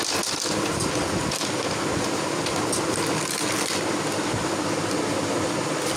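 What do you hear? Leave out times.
Hands handling a cardboard toy box and pressing on its clear plastic window, giving several runs of rapid crinkly clicking and crackling over a steady low background hum.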